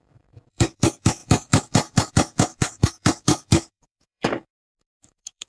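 A hammer tapping the gears and bearings down into an electric chainsaw's gearbox housing: a quick, even run of about fourteen taps, around four a second, then one more tap about a second later.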